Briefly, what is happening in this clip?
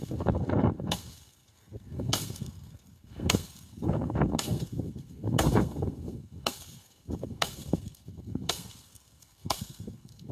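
Fiskars brush axe chopping into small branches and saplings.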